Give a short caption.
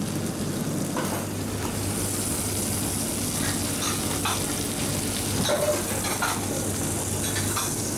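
Whole lemon sole sizzling in fat in a hot frying pan just out of the oven.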